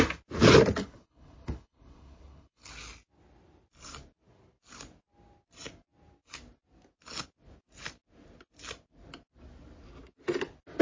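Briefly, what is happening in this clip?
Hard plastic clicks and taps as a toy mini ATM piggy bank is handled, long fingernails tapping and pressing on its case and buttons.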